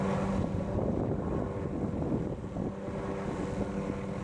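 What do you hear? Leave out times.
Helicopter hovering overhead: a steady drone of rotor and engine holding one pitch.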